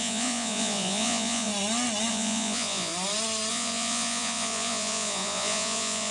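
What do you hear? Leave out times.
Gas chainsaws cutting through large tree trunks, the engines held under load with their pitch wavering as the chain bites.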